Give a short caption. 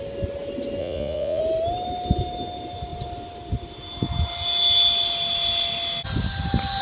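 Electric ducted-fan motor of an E-flite FJ-2 Fury RC jet whining through its takeoff run.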